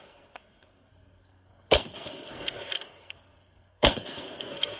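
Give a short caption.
Ruger Gunsite Scout bolt-action rifle in .308 firing nine shots: one alone.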